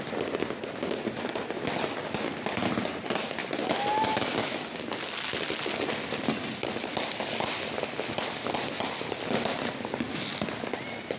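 Fireworks and firecrackers going off nonstop, a dense stream of rapid cracks and pops.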